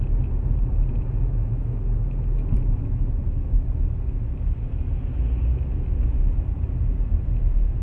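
Steady low rumble of a car's engine and road noise, heard from inside the cabin through a dashcam microphone, as the car moves slowly in traffic.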